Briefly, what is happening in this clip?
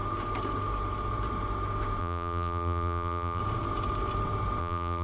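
Electric cement mixer running: a steady low motor hum with a constant high whine over it, and a few sharp knocks and clicks from the drum and its gearing.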